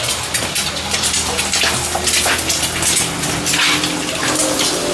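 Footsteps crunching and rustling through fallen leaves and twigs, in irregular crackles. A steady low hum comes in about two seconds in.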